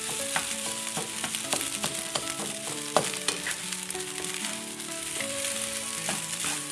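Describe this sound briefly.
Cooked rice stir-frying in a wok: a steady sizzle, with the spatula scraping and tapping against the pan many times as the rice is tossed.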